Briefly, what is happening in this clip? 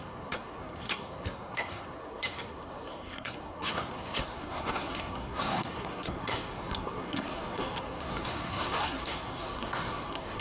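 Irregular wooden knocks, taps and scrapes from hand work on pole rails.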